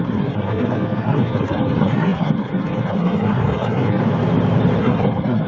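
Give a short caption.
Steady drone inside a big-rig truck cab cruising at highway speed: the diesel engine running under constant road and tyre noise.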